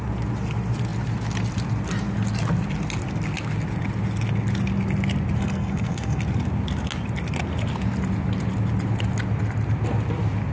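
Dog chewing halibut scraps, with short sharp crunches every second or two, over a steady low hum.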